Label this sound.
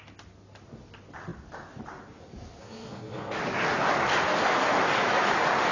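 snooker balls, applause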